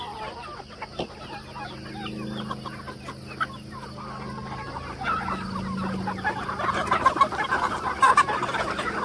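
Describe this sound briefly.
A flock of backyard chickens clucking and calling.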